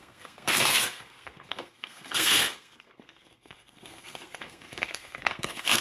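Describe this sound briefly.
Printed paper documents being torn by hand into pieces, with crinkling of the scraps: a series of irregular sharp rips, some long and loud, with short pauses between.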